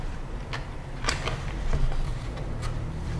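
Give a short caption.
Photobook pages being turned by hand: faint paper rustles and soft flicks, scattered through, over a low steady hum.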